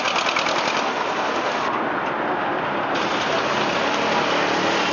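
Several diesel tractor engines and other vehicle engines running together in slow-moving traffic, a steady mass of engine noise. A fast, even ticking sits on top of it for about the first second.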